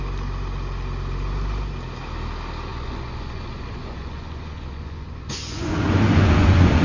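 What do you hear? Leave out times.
Heavy flatbed tow truck's engine running with a steady low hum.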